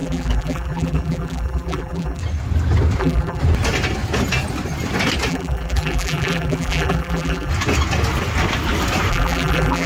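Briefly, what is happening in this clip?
Open-sided tourist road train running along a paved promenade: a steady low engine rumble.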